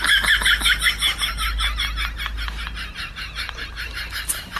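A rapid run of high chirps, about six a second, fading out over several seconds.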